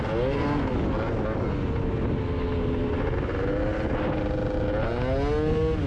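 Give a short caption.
Gilera Runner 180 two-stroke scooter engine under way.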